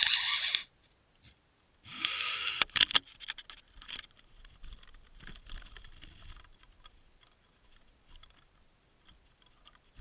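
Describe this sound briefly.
Two loud bursts of rushing water noise as a line-mounted underwater camera is hauled up through the surface.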